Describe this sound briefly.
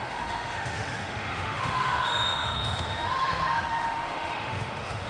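Volleyball gym during play: balls bouncing and being struck on the court, echoing in the large hall.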